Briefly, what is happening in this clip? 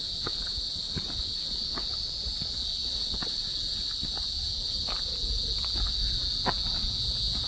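Steady, unbroken high-pitched chorus of insects, with scattered light clicks and a few low thuds underneath.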